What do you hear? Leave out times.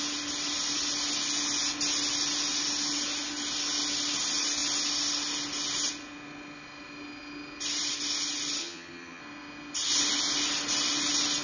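DeVilbiss GTi Pro spray gun hissing as it sprays blue two-pack base coat, the trigger held in long passes.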